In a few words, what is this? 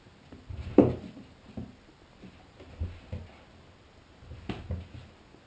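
handling noise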